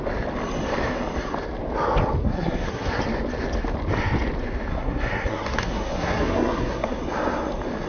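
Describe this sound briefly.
Mountain bike riding on a dirt singletrack: wind buffeting the camera microphone over the rumble of tyres on the trail, with frequent clicks and rattles from the bike over bumps.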